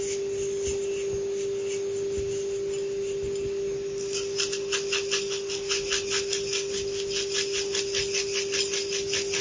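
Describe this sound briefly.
Black pepper being dispensed over a boiled egg.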